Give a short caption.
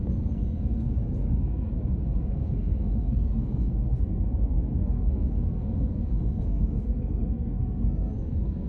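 Car driving on the highway, heard from inside the cabin: a steady low rumble of engine and tyres on the road.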